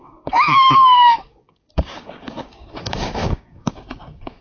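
A single rooster crow, about a second long, starting about half a second in. It is followed by one sharp knock and scattered light clicks and rustling from toys being handled.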